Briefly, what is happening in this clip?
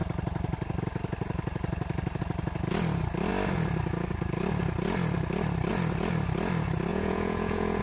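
Suzuki RM-Z250 four-stroke single-cylinder motocross engine with a Pro Circuit exhaust idling steadily.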